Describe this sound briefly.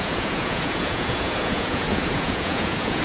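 Muddy floodwater rushing through a city street during a flash flood, a steady rush of water.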